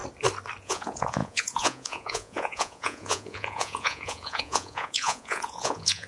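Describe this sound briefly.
Close-up chewing and crunching of fresh kimchi and boiled pork, with many wet mouth clicks.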